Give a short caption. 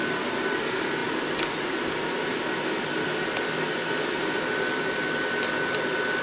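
Electric blower fans inside several inflatable Halloween decorations running steadily, keeping them inflated: an even rush of air with a thin, steady whine above it.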